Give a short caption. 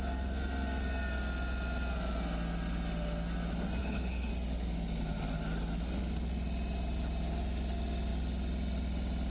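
Massey Ferguson 1020 compact tractor's diesel engine running steadily while driving a snowblower.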